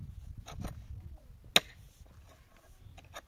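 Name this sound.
stonework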